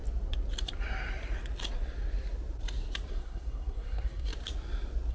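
A small knife whittling a hardwood wedge: short, sharp cutting clicks at uneven intervals as shavings come off the wood.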